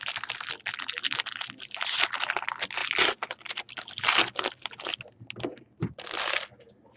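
Foil wrapper of a trading-card pack crinkling and crackling as hands open and crumple it, dying away near the end.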